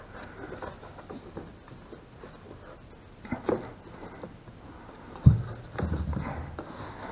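Handling noise from fitting a BMW M Performance plastic side-skirt blade against the car's sill over bubble wrap: faint rustling and light taps, two knocks near the middle, and a sharp low thump about five seconds in, followed by a brief low rumble.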